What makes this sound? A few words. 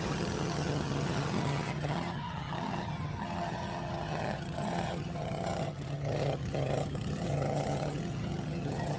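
lawn mower engine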